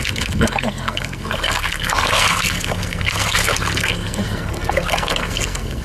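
Water splashing and trickling in many small, quick splashes, busiest in the middle, over a faint steady low hum.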